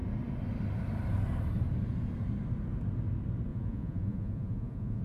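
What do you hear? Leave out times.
Car heard from inside the cabin: first a quiet steady low engine idle while stopped.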